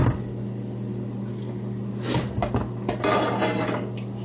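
Metal serving spoon clinking and knocking against a pot and a glass baking dish while sauce is scooped: one sharp knock at the start, a few lighter clinks about halfway, then a short scrape. A steady low hum runs underneath.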